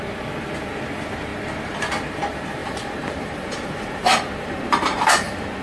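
A few light clicks and taps as replica Wonder Woman cuffs and their plastic packaging are handled, the three sharpest near the end, over a low steady room hum.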